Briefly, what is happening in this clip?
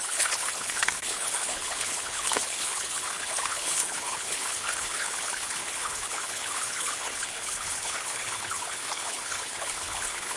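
Steady outdoor background hiss, strongest in the high range.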